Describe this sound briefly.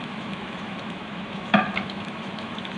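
Battered cauliflower florets deep-frying in hot oil: a steady sizzle with scattered sharp pops and crackles.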